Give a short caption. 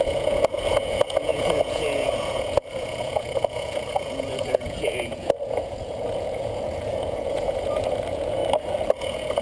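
Riding noise picked up by a handlebar-mounted camera on a cyclocross bike rolling over grass in a pack: a steady rushing of wind and tyres with scattered rattles and clicks from the bike, and voices shouting over it.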